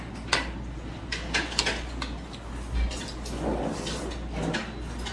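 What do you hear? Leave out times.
Scattered light clicks and taps of chopsticks and tableware against bowls and plates during a meal, over a steady low hum.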